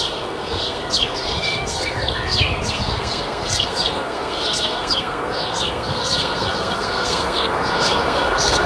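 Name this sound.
crossing bell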